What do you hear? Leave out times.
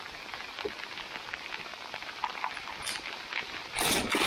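Light rain falling on the water and kayak, a steady hiss with scattered small ticks of drops.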